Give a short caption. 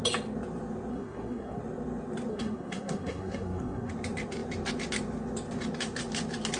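Small knife cutting and scraping the spiny rind off a piece of raw jackfruit.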